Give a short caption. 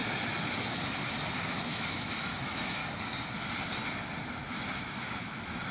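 Covered freight wagons of a long freight train rolling past, their wheels running steadily on the rails.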